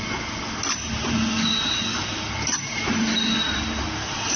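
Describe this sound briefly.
Four-station CNC pipe punching machine running.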